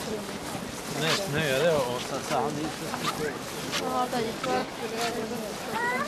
Gammlia, Umeå, Winter Fayre
Soundwalk through the stalls at the winter fayre, horse-drawn cart with bells, children, people greeting, brushing winter clothing. Temperature -11 degrees